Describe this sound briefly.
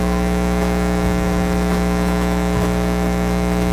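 Steady electrical mains hum and buzz in the broadcast audio feed, a fault the broadcasters call buzzing noises. It holds one unchanging pitch throughout.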